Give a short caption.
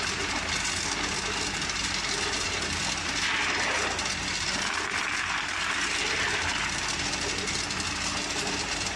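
Tube ice cascading from a tube ice machine's outlet chute onto a plastic scoop, a steady dense clatter of falling ice tubes, with the machine running underneath. This is the harvest stage of the ice-making cycle, when the frozen tubes are released.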